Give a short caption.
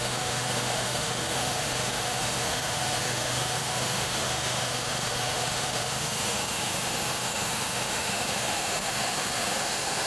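Small gasoline engine on a two-post bandsaw mill running steadily while the band blade saws lengthwise through a log.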